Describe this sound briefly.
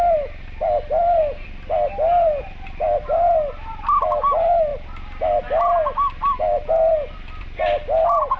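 Spotted dove (tekukur) and collared dove (derkuku) cooing together, a recording used as a lure call.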